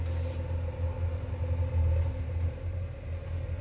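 A steady deep rumble with a faint hum over it.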